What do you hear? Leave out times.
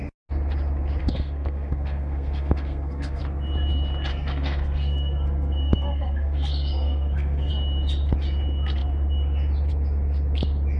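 Indistinct crowd chatter with scattered knocks and clicks.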